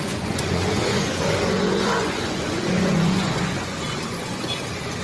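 Street traffic noise from passing cars and motorbikes: a steady low rumble that swells briefly about one and a half and two and a half seconds in.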